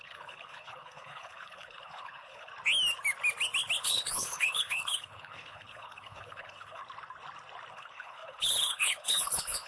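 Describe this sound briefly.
Orange-headed thrush (anis merah) singing in full voice.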